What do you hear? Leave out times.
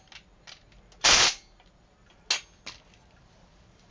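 Impact wrench hammering on a bolt at the rear of a Honda Vario scooter's engine to loosen it, in three short bursts of rapid impacts.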